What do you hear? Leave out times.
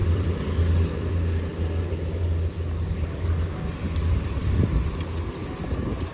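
Diesel railcar train pulling out of the station.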